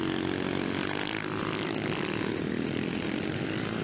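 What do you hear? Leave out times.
Several small mini-motorcycle engines revving high as a pack of children's dirt bikes rides past.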